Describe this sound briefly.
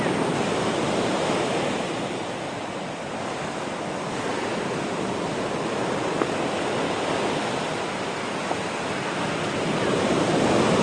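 Ocean surf breaking on a sandy, rocky beach.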